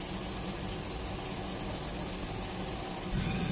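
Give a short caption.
Steady roar of a commercial kitchen's extraction hood and gas wok burner.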